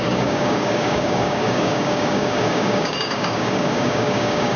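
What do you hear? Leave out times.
Hydraulic breaker on a B800 demolition machine hammering without a break at a furnace's refractory brick lining, knocking the bricks loose. A high ringing tone sounds over the hammering at times.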